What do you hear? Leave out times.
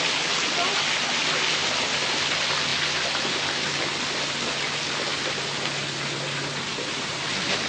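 Water rushing steadily down a stone-cut channel, a constant even rush with no breaks.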